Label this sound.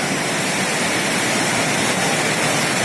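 floodwater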